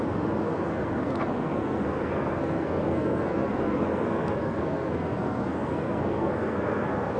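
Steady rumble of distant aircraft: an even noise with a faint hum running through it.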